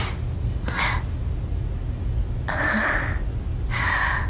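A person breathing out softly: three short breathy exhalations about a second and a half apart, the middle one the longest and loudest, over a low steady hum.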